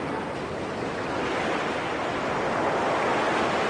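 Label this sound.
ocean waves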